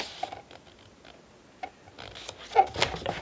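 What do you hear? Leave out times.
Pages of a glossy magazine being turned and handled.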